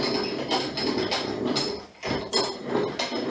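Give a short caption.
Oiled M6 hand tap cutting a thread into a metal part, driven round by the handwheel of a tapping stand: a continuous run of scraping, creaking metal-on-metal clicks.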